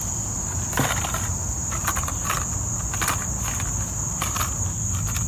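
Crickets chirring in a steady high chorus, with irregular rustles and clicks of plastic lure packaging and cardboard being handled.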